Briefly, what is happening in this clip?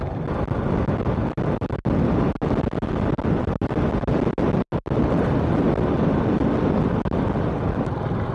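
Motorcycle engine running steadily at road speed, a low hum under a rushing noise.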